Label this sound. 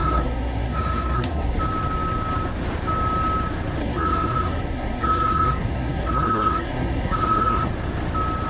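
backup alarm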